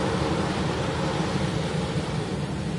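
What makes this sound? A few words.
turboprop aircraft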